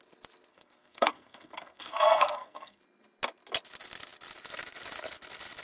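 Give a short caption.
Kitchen knife slicing boiled bamboo shoot on a plastic cutting board.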